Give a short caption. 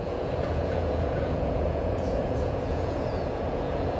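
Steady low background rumble and hum of room noise.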